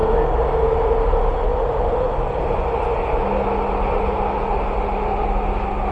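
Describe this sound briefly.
Vancouver SkyTrain Expo Line car running through a tunnel, heard from inside the car: a continuous rolling rumble of wheels on rail.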